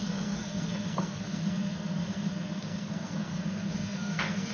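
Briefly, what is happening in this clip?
Haddock fillets sizzling in a frying pan.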